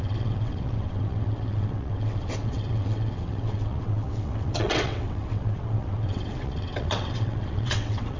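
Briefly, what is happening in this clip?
Cardboard shipping box being opened.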